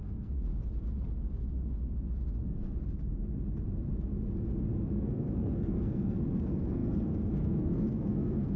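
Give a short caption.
Boeing 737-900ER cabin noise beside its CFM56-7B engine during landing: a steady low rumble with a faint high engine whine on short final.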